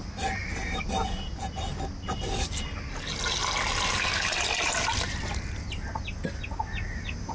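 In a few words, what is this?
chicken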